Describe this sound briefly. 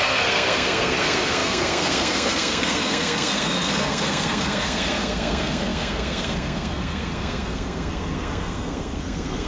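Boeing 767-300ER's twin jet engines at high power as the airliner passes along the runway.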